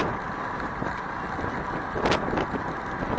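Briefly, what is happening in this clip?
Street traffic and wind noise heard while riding a bicycle through city streets, with frequent sharp knocks and rattles.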